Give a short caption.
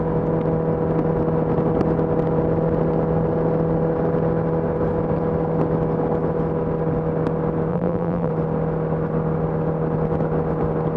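Honda CBR1000RR SP2 Fireblade's inline-four engine through its stock exhaust, running steadily at cruise over a haze of wind and road noise.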